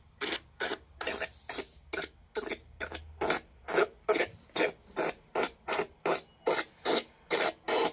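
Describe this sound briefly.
Portable FM radio tuned to 95.9 FM, its speaker playing a strange repeating pulse from the station instead of normal programming.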